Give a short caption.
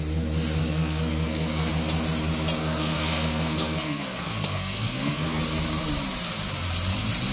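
An engine running.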